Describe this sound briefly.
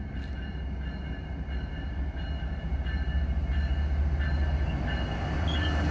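A CN diesel freight locomotive approaches and passes close by.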